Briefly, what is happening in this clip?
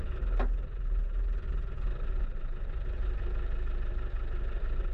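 Off-road vehicle's engine running at low speed as it crawls along a rutted, muddy lane, with a strong low rumble and a few sharp knocks.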